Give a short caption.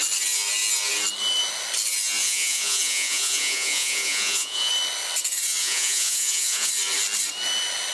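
Cordless angle grinder grinding the edges of sheet steel to clean them up, working in repeated short passes, its motor whine dipping and rising as the disc bites the metal.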